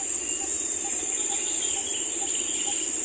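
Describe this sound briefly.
Continuous high-pitched buzzing chorus of forest insects, with short bird chirps and calls coming and going over it.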